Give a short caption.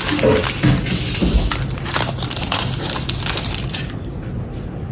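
Crinkling and tearing of a bread wrapper being opened.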